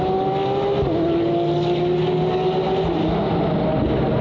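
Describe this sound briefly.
Racing cars passing at speed one after another.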